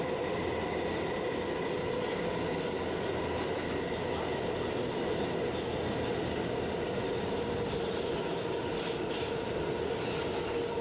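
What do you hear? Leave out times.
Kawasaki R211T subway train running at speed, heard from inside the car: a steady rumble of wheels on rail with a constant whine. A few clacks come through over the rail joints.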